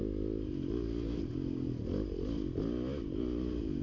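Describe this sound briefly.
Yamaha dirt bike engine revving up and down while being ridden over rough ground, heard muffled, with clatter and knocks from the bike over bumps.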